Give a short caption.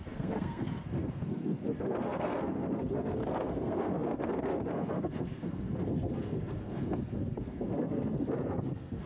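Wind buffeting the microphone in irregular gusts, with a departing steam-hauled train running beneath it as it moves away.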